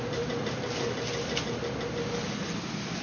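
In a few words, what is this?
kitchen machinery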